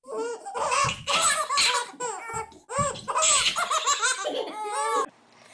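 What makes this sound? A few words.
baby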